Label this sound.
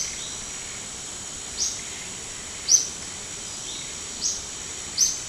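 bird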